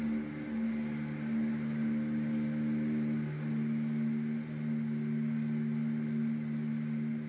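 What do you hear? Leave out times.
Yamaha XJR1200's air-cooled inline-four running through Sato Racing oval titanium aftermarket exhausts. It idles steadily.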